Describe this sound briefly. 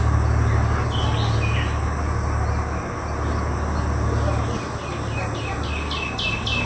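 Outdoor ambience.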